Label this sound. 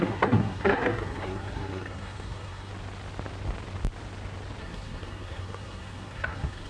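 thumps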